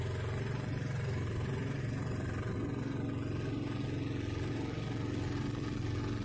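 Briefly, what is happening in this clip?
The motor of a katinting, a small motorised outrigger boat, running steadily at an even speed, heard loud and close from on board.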